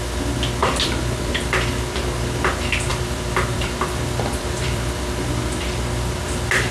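A utensil clicking against a pot as seasoning is stirred into a cream sauce: light, irregular ticks about once a second, over a low steady hum.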